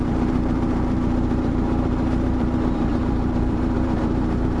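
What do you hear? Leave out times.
Canal boat's inboard engine running steadily at low cruising speed, a constant even drone with no change in pitch.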